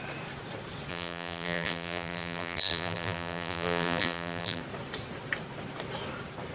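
Metal chopsticks clinking sharply once against a plate, with a brief ringing, about three seconds in, among faint small clicks of utensils and eating.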